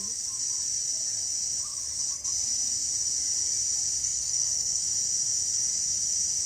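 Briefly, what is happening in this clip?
A steady, high-pitched drone of insects calling.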